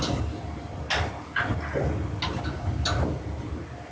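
Computer mouse clicking a handful of times, faint and irregularly spaced, over near-silent room tone.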